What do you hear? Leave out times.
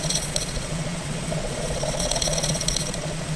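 Muffled audio from inside a submerged fishing camera's housing while it is towed on a line.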